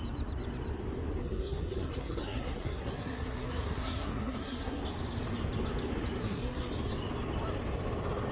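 Distant exhaust of 60163 Tornado, a three-cylinder A1 Pacific steam locomotive, working hard with a heavy 13-coach train: a steady, even sound with no separate beats. Birds chirp faintly over it.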